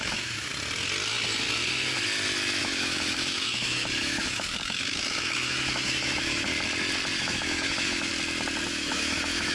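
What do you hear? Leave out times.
Yamaha TT-R125 dirt bike's air-cooled single-cylinder four-stroke engine running under way, revving up and down as the throttle opens and closes, with wind rushing over the microphone.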